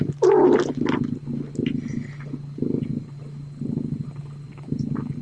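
Mother cat purring steadily as her kittens nurse, the purr swelling and easing about once a second with her breathing. A brief louder sound comes about half a second in.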